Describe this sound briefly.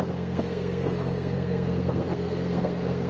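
Twilight Express Mizukaze (Kiha 87 series diesel-electric hybrid train) running along the track, heard from its open rear observation deck: a steady engine hum with wheel clicks over the rail joints.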